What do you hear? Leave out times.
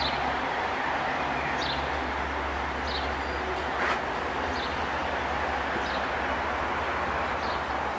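Outdoor town ambience: a steady low rumble of traffic under an even hiss.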